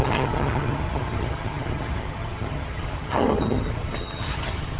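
A single sharp metallic clank about three seconds in, from a tool knocking on the brake hardware under the truck, ringing briefly. Under it runs a steady low rumble.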